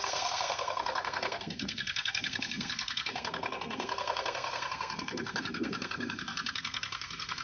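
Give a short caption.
Boat engine running steadily, a continuous mechanical drone.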